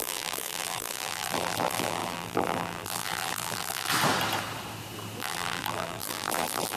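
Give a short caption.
Paintball markers firing rapid strings of shots.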